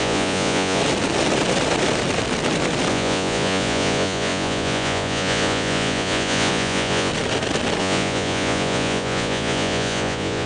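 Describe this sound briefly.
Wind rushing over a camera on a moving motorcycle, with the motorcycle's engine running underneath.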